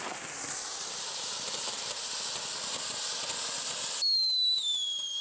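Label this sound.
firework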